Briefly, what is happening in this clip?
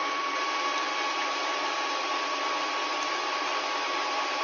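Steady room tone: an even hiss with a faint, constant high-pitched hum and no other events.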